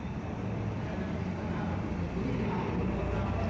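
Low, steady rumbling background noise that grows gradually louder, with a brief faint squeak of a marker on a whiteboard at the very start.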